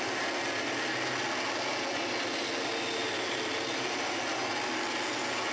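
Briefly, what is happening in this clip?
Harsh noise from a large chain of effects pedals: a dense, steady wall of distorted noise that barely changes in loudness.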